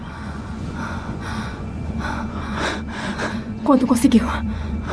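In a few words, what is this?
breathing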